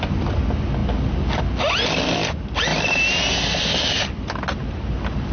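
Cordless drill backing out an 8 mm bolt that holds the truck's center console. It runs twice, briefly about one and a half seconds in and then for about a second and a half, with a rising whine in the second run.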